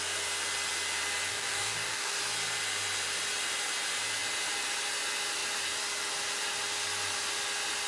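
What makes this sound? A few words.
hair dryer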